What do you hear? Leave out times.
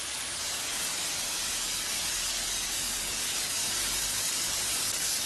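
Oxy-fuel cutting torches hissing steadily as their oxygen jets cut through thick steel plate.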